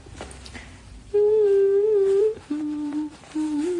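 A man humming a short tune with his mouth closed: after a quiet first second, one long held note, then a lower note, then a note sliding up near the end.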